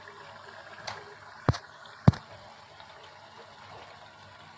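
Tomato-onion masala bubbling and sizzling in oil in a karahi, a faint steady hiss. Three sharp clicks a little after a second in, about half a second apart: a steel spoon knocking against the metal pan.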